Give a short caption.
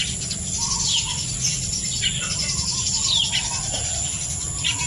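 Wild birds chirping in many short, quick falling calls over a steady high-pitched insect drone.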